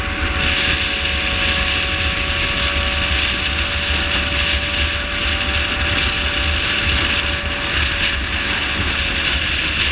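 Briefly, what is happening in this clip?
Wind rushing over the microphone of a motorcycle cruising at highway speed, with the bike's engine humming steadily underneath; the engine note shifts in pitch a few times.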